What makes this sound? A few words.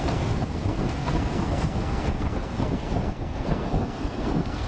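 train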